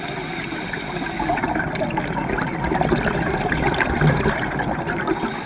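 Scuba regulator breathing underwater: a rush of crackling, bubbling exhaust bubbles, loudest a little past the middle.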